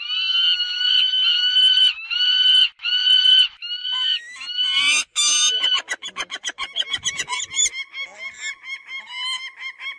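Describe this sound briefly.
Peregrine (shaheen) falcon calling loudly: a fast run of harsh repeated notes, a short pause.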